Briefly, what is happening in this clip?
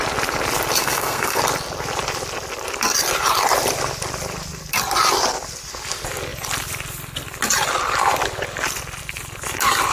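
Catfish and greens simmering in a steel wok, the liquid bubbling, while a utensil stirs them in and knocks sharply against the pan about a dozen times.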